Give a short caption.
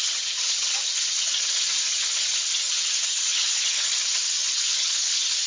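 Meat sizzling steadily on a hot carbon-coated steel griddle over a fire.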